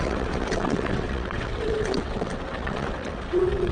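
Kugoo G2 Pro electric scooter ridden over rough ground: scattered knocks and rattles over a steady tyre and wind noise, with two short whines about two seconds in and near the end.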